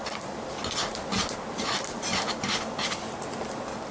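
Oiled hands pressing and patting a filled ball of sticky glutinous-rice-flour dough flat against a frying pan: faint wet squishes and small taps, clustered between about one and three seconds in.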